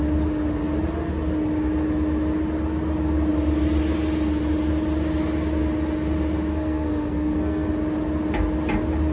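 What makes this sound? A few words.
excavator engine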